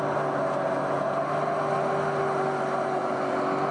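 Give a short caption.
Sea-Doo personal watercraft engine and jet drive running steadily while under way, its engine note holding one pitch with a couple of brief dips.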